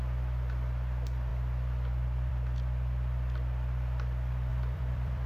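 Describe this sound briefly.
Steady low mechanical hum, with a few faint light ticks scattered through it.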